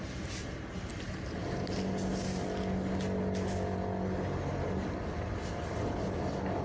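A steady low motor-like drone, louder from about one and a half seconds in and cutting off just before the end, with a few faint clicks.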